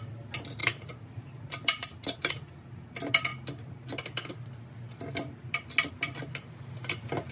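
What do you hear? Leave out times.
Steel hex key clinking and tapping against the small rim bolts and aluminium barrel of a three-piece wheel as it is fitted and turned on bolt after bolt, in quick irregular clusters of metallic clicks.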